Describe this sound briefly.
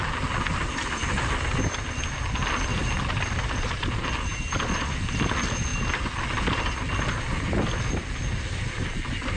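Mountain bike riding fast along a dirt trail: wind rushes over the microphone while the tyres crunch on dirt and the bike rattles and clatters over bumps.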